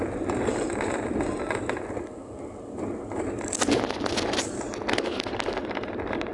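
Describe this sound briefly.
A vehicle driving over a rough dirt track.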